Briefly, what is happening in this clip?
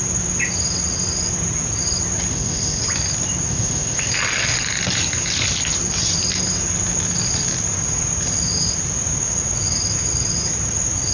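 Insects calling.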